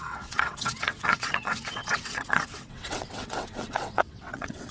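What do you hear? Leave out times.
Stone muller rubbed back and forth on a flat grinding stone (sil-batta), crushing whole cumin and coriander seeds.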